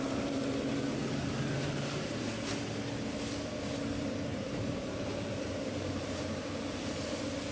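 Steady mechanical hum of a food truck's running equipment, with a few light clicks and knocks, about two and a half seconds in and near the end.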